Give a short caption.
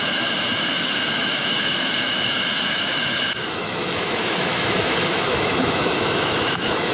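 Waterfall roaring steadily into its plunge pool, running high after heavy rain.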